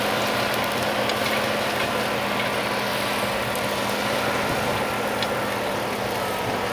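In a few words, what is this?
tractor engine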